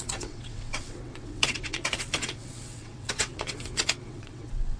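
Computer keyboard keys being typed in short runs of quick, light keystrokes as a web search is entered. A brief low bump comes near the end.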